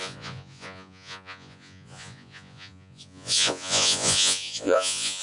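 Rustling, scraping and clicking of headphones being handled close to a microphone, taken off and put back on, with the loudest burst of rustles and knocks about three and a half seconds in.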